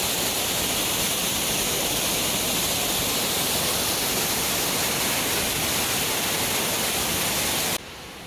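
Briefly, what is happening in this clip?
Rushing water of mountain waterfalls and a river, heard in several cuts.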